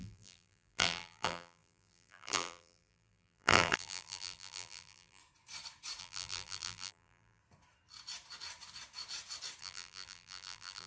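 Kumquat peel being grated on a flat metal grater: rapid, evenly repeated rasping strokes in two runs with a short pause between them. A few knocks and a louder thump come first, about three and a half seconds in.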